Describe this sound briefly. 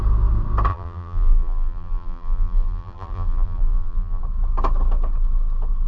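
Fishing boat's engine running steadily under way, a deep rumble with a steady whine on top.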